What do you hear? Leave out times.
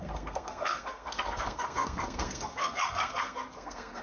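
A flock of Rhode Island Red and black hens clucking, with scattered short bursts of wing flapping and scuffling.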